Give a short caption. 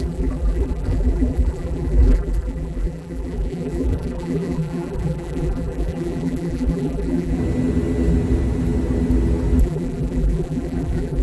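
ATR 72 twin turboprop engines and propellers running steadily at low power as the aircraft taxis, heard inside the cabin: an even, pitched hum over a low rumble.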